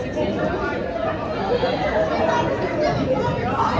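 Indistinct chatter of spectators talking among themselves in a gymnasium, with several voices overlapping.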